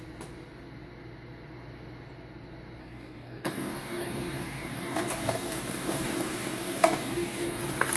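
HP LaserJet P2015dn laser printer starting a print job after its Go button is pressed. About three and a half seconds in, its mechanism starts running with a steady hum and light clicks as it feeds and prints a page, a sign that the repaired formatter board is working again.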